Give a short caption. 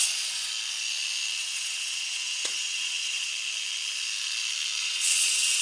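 Angle grinder with a narrow belt-sander attachment grinding rust and pitting off a steel rifle barrel: a high-pitched whine over harsh rasping.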